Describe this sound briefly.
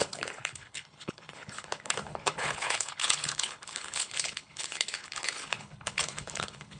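Paper die-cut cards rustling, sliding and crackling as they are handled and shuffled in the hands, with many small clicks.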